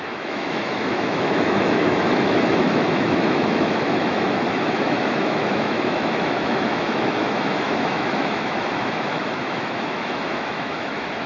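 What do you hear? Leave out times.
Sea surf breaking and washing over a rocky, pebbly shore.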